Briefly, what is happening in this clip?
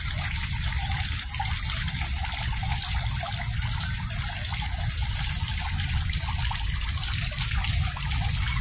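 Tiered stone fountain running steadily, its water falling and splashing into the stone basin below.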